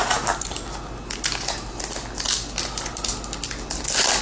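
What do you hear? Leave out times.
Foil wrapper of a baseball card pack crinkling and tearing as it is pulled from the box and ripped open by hand: a string of irregular rustles with several louder crackles.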